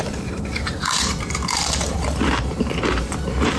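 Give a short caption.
A person biting into and chewing a Paqui One Chip Challenge tortilla chip.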